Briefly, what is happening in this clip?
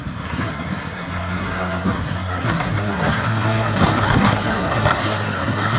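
Chevrolet Silverado plow truck's engine running under load as it pushes snow, with the steel plow blade scraping across icy concrete.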